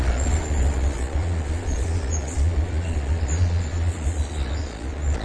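Uneven low rumble of wind buffeting the microphone, with a few faint bird chirps above it; the rumble drops abruptly about five seconds in.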